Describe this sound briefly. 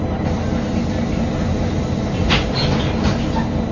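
MAN NG313 articulated city bus's 310 hp diesel engine running steadily.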